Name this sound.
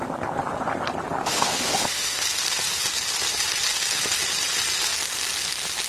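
frying pan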